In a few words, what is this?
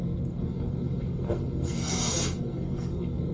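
room tone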